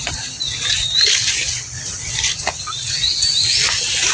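Leafy undergrowth rustling with a few sharp snaps and crackles as a long-tailed macaque walks through it, over a steady high outdoor hiss with faint thin chirps.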